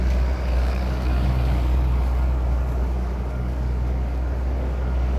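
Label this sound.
tractor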